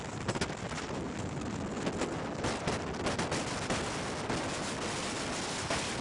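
Wind buffeting the microphone in loud, irregular gusts on the open deck of a moving ferry, over a steady rush of the boat's engines and churning wake.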